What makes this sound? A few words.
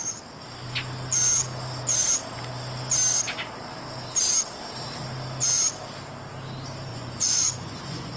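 mockingbird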